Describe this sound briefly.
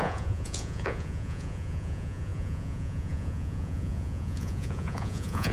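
Door latch clicking and a door being worked open on a horse truck's rear horse compartment.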